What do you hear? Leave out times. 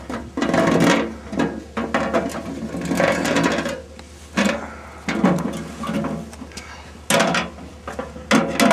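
Hand tools working on a sheet-metal furnace blower housing.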